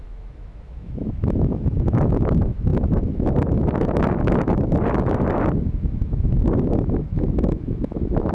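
Wind buffeting the microphone of a bicycle-mounted camera while riding, a low rumble that turns loud and gusty with crackling about a second in and drops back just before the end.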